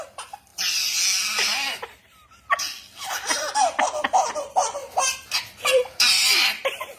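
A baby laughing from the belly in repeated short bursts.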